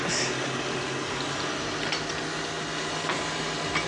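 A few light clicks and knocks as a stand mixer's steel bowl is handled and fitted, over a steady low hum.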